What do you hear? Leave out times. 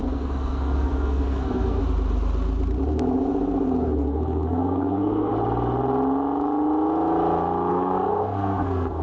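Nissan Maxima's V6 exhaust heard right at the tailpipe during a full-throttle pull through the gears.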